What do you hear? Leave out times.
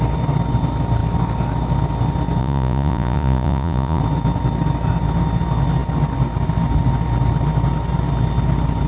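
Small two-bladed helicopter running on the helipad: a steady low engine-and-rotor drone with a constant thin whine over it.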